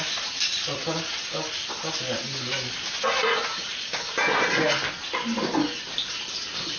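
Food sizzling in a pan with a steady hiss, a few sharp clinks of utensils, and people talking quietly over it.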